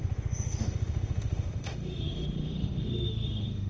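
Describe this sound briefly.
Motorcycle engine running at low speed with a fast, even low putter.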